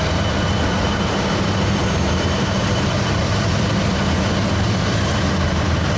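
Diesel locomotives idling with a steady low, throbbing hum, with a short burst of hiss near the end.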